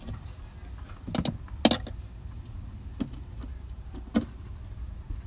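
A few sharp clicks and knocks from hands handling the wiring at a car amplifier, the loudest about one and a half seconds in, over a steady low rumble.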